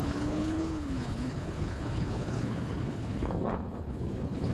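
Many motorcycle engines running together in a slow group ride, close to the rider's own Honda CB500. About a second in, one engine rises in pitch and then drops back.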